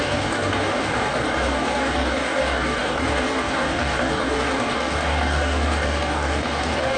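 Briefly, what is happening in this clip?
Milling machine running.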